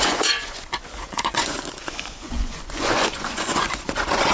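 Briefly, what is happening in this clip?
Dry sticks and crumpled paper being handled and laid in a steel fire barrel, with sharp knocks and rustling. Later the paper and pine-needle kindling catches and crackles as it burns.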